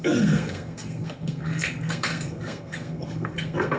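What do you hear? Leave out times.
Two people eating: quiet chewing and plastic forks clicking faintly against food trays and glass jars, over a steady low hum.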